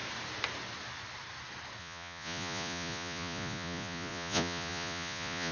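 A few sharp metallic clicks from a restored Lockwood padlock being handled with its key in the lock, the loudest about four and a half seconds in, over a steady hiss.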